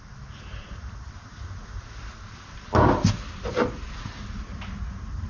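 Steel milling cutters being handled: one sharp knock about two and a half seconds in, then a few lighter clunks, with soft rubbing of hands on the cutter in between.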